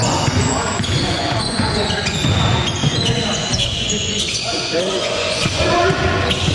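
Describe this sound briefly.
A basketball dribbling and bouncing on a hardwood gym floor among players' indistinct shouts and calls, in an echoing gymnasium.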